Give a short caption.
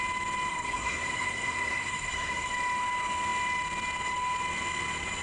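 HH-60 Pave Hawk helicopter heard from inside its cabin in flight: a steady high whine over a dense hiss of rotor and engine noise.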